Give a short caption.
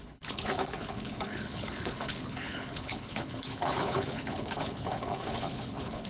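Replica Auto-ped scooter being handled, with irregular knocks and clatter.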